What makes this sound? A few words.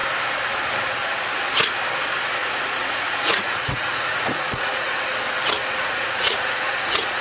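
woodworking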